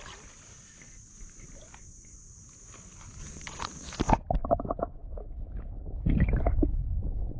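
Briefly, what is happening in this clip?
Muffled underwater rumbling, swishing and knocks as the camera microphone is plunged into the creek while hands release a fish.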